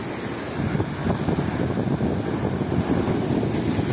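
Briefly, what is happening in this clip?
Rough sea surf breaking and washing over a rock seawall and breakwater, driven by a strong wind that also buffets the microphone.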